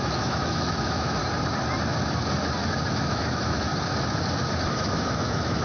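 Combine harvester running at work: its engine and threshing machinery make a loud, steady noise with a steady whine over it.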